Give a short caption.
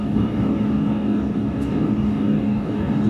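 Cabin noise of an Airbus A320-200 in the climb after takeoff: steady jet-engine drone and rushing airflow, with a strong low hum that throbs slightly.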